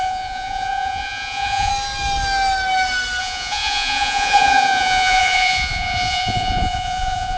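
An electric RC jet in flight, its motor giving a steady, siren-like high whine with overtones. The pitch drifts slightly with throttle and jumps abruptly about three and a half seconds in. A gust of wind noise on the microphone comes near the end.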